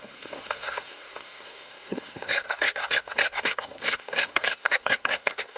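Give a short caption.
Hand plane shaving the edges of laminated pallet-board struts.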